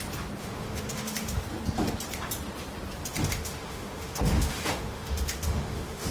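Barber's scissors snipping hair, a quick irregular run of faint small clicks, with a single soft thump a little past four seconds in.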